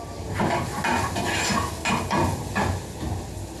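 Metal cooking pots on a gas stove clinking and knocking as they are handled, several separate light knocks.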